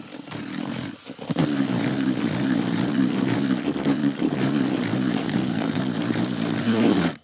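Cordless drill with a whisk attachment running, stirring groundbait in a plastic bucket as the first small amount of water is worked in. It runs steadily, slackens briefly about a second in, then stops abruptly near the end.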